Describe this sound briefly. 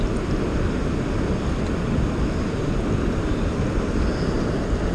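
Steady rushing of fast river current flowing around the legs of someone standing in it, heavy in the low end with no other distinct sounds.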